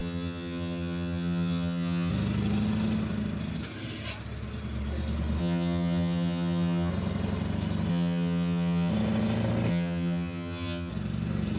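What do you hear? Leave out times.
Scania R500's V8 diesel engine under way, heard from inside the cab, its note rising in pitch and loudness as the truck pulls.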